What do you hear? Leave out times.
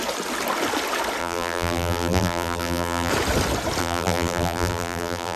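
River water running fast over rocks: a steady rushing hiss.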